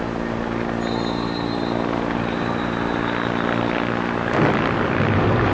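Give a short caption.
A helicopter overhead, its rotor giving a steady drone that slowly grows louder.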